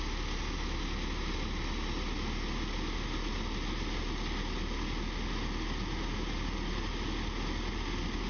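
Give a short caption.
Fairchild J44 turbojet engine running, a loud, steady jet noise.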